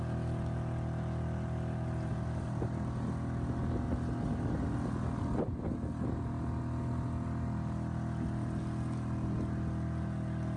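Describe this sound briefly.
Suzuki 2.5 hp outboard motor running steadily, pushing the canoe along.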